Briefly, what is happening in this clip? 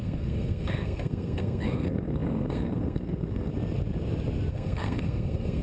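Steady rush of airflow buffeting the microphone of a camera mounted on a rigid-wing hang glider in flight, a dense low rumble with no engine.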